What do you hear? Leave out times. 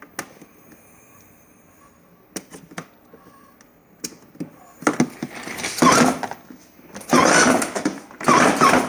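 Plastic clicks from handling the dashboard and steering-wheel area of a battery-powered children's ride-on car.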